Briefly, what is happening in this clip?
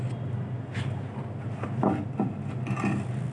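Drawing a design onto a wooden block: light scratching of the marking tool on the wood.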